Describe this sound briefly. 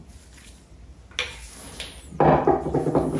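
Hand grease gun being worked to fill a bicycle pedal body with grease.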